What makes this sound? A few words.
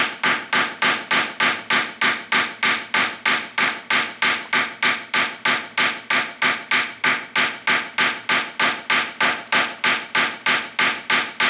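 hammer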